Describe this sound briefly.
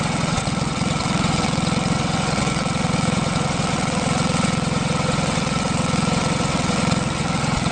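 Engine of a homemade hydraulic log splitter built from old tractor parts, running steadily at an even idle-like speed.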